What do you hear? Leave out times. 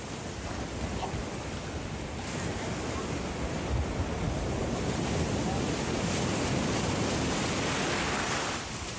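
Ocean surf washing up the beach, with wind on the microphone.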